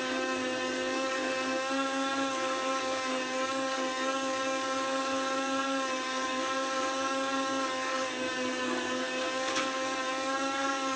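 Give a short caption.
Sharp blender motor running steadily at speed, grinding rolled oats into fine flour in its jar: a continuous motor whine over a noisy rush, its pitch wavering slightly.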